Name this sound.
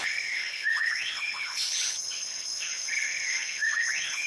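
mud plastering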